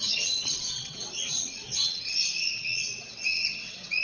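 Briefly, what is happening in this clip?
A dense chorus of many small aviary birds chirping and calling at once: overlapping short, high notes with no pause.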